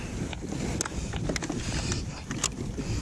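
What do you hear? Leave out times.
Wind buffeting the microphone over water washing against a kayak's hull, with scattered small clicks.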